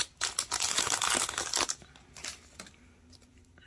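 Foil wrapper of a Panini Contenders baseball card pack crinkling and tearing as it is pulled open by hand, for about two seconds. After that come only faint rustles as the cards are taken out of the pack.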